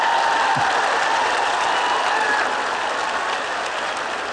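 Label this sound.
applause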